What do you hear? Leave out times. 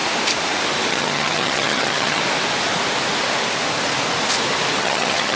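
Steady rush of a shallow river running over rocks and a low weir, with a few faint clicks.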